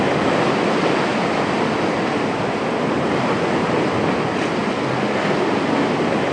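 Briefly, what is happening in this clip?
Sea surf washing steadily against a rocky shore, a continuous rushing noise.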